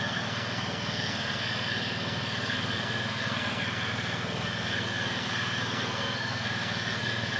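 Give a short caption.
Small petrol engine running steadily, driving a homemade bandsaw whose blade is cutting a curved piece of wood.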